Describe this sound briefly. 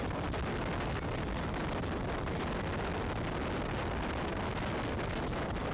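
A boat's engine running steadily under way, so loud that the recording overloads, mixed with wind buffeting the microphone.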